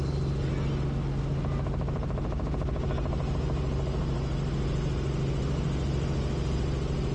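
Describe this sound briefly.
Helicopter in flight.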